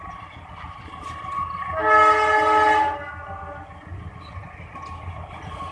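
Horn of an approaching passenger train's locomotive: one blast of a few steady tones together, about a second long, starting about two seconds in. It is the Indonesian railways' Semboyan 35 signal, warning of the approaching train, over a faint low rumble.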